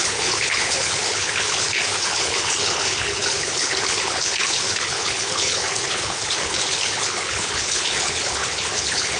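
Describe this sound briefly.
Steady trickling and splashing of running water from the pool's water wall and infinity-edge overflow, with a few sharper drips. A few faint short descending whistles sound above it.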